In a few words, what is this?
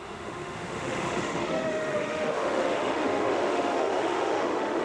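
freight train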